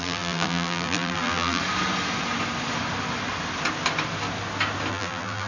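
Steady background noise with a low hum, broken by a few faint short clicks.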